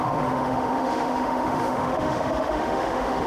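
Romi M-20 CNC lathe running: a steady, quiet machine hum with several steady tones, and a brief run of faint ticks near the middle.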